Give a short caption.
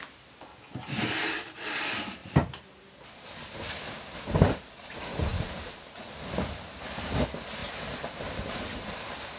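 Quilts and bedding being spread out on a floor: fabric rustling and swishing in bursts, with a few soft thumps as they drop into place.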